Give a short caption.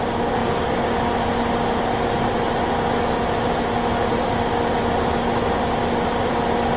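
Steady mechanical hum: a constant drone at several fixed pitches over an even hiss, unchanging throughout.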